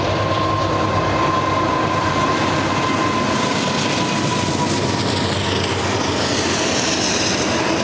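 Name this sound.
freight train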